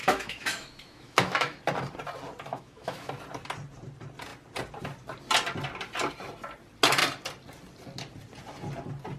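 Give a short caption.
Gloved hands handling the parts of an open desktop PC case: irregular clicks, rattles and clatter of sheet-metal and plastic parts, with cable connectors being pulled and rustling.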